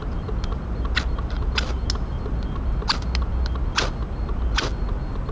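Spine of a cheap folding knife scraped down a ferrocerium rod, about six short, sharp scrapes at uneven intervals, as a test of whether the spine will strike sparks.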